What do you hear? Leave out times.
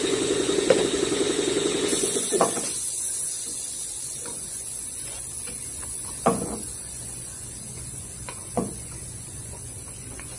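A few separate metal clunks as a new CV axle's splined outer end is worked into the wheel hub. Under them a machine drones steadily.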